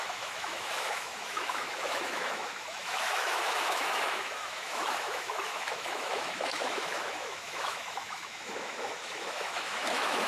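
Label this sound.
waves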